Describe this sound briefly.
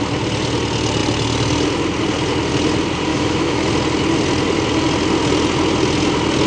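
Sonalika DI 60 tractor's diesel engine running steadily while pulling a pipeline trencher through field soil, growing gradually louder as the tractor comes closer.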